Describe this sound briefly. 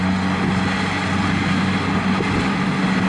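Kubota DC-70 Plus rice combine harvester working in the crop. Its diesel engine hums steadily under load over a broad mechanical rush from the cutting and threshing gear, with occasional sharp knocks.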